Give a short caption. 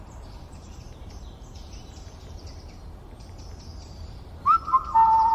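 Whistling.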